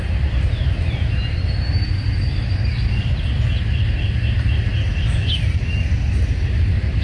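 Outdoor ambience: a steady low rumble with faint, distant bird calls over it, including a rising whistle and then a quick run of short repeated notes, about five a second, in the middle.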